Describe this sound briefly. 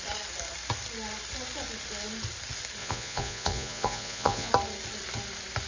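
Shrimp, pork belly and sliced onion sizzling as they are stir-fried in a nonstick frying pan, with a utensil knocking and scraping against the pan.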